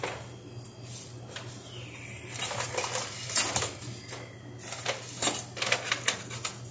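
Small hard parts and tools clinking and rattling as they are rummaged through, in two bursts of clatter with quieter handling between.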